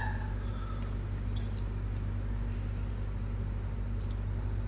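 Steady low background hum, with a brief choked sob from a weeping man just after the start.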